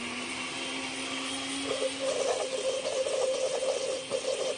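Countertop blender running at speed, pureeing cooked carrots with ginger and miso into a thick puree. The motor runs steadily, and from about two seconds in a rough, uneven churning rattle joins it as the thick mix tumbles in the jar.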